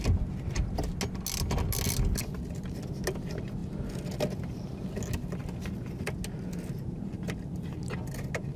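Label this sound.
hand tools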